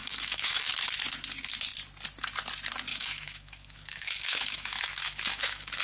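Foil Pokémon booster pack wrapper crinkling and tearing as it is worked open by hand, in irregular bursts.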